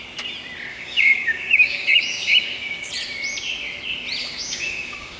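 Small birds chirping and twittering: many quick rising-and-falling chirps overlapping, loudest between about one and two and a half seconds in, over a faint steady hum.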